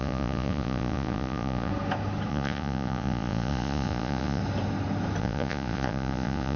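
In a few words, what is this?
excavator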